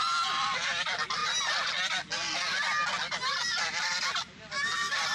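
A small flock of white domestic geese honking, many loud calls overlapping almost without a break, with a brief lull about four and a half seconds in.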